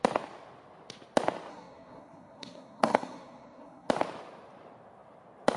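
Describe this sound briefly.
A 192-shot, 20 mm fireworks cake (Klasek Fireworks Show 192) firing.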